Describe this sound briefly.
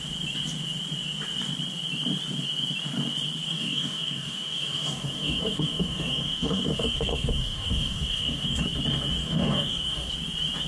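Footsteps scuffing and crunching on gritty debris over a concrete floor.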